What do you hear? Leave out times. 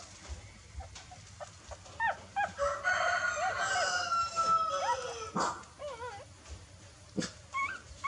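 Newborn puppies whimpering and squeaking in short, high calls that rise and fall in pitch.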